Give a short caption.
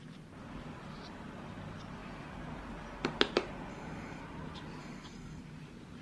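Seasoning being added by hand: a brief hiss of salt pouring from a plastic salt canister.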